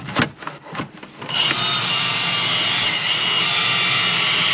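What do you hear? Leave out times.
Milwaukee cordless drill driving a windshield wire-out winder, pulling the cutting wire through the windshield's urethane.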